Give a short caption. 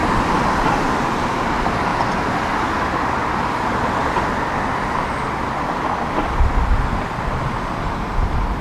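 Steady city road traffic: a continuous rush of cars passing, with low rumbles swelling and fading several times.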